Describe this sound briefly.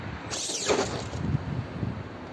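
RC4WD Bully II MOA rock crawler's electric motor and drivetrain straining under load as it works up a boulder.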